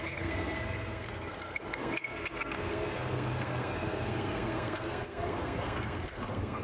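Metalworking sounds: a steady low machine hum with scattered metallic clinks and taps.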